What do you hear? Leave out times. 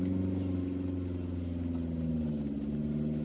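Off-road SUV engine revving hard as it churns through deep mud ruts.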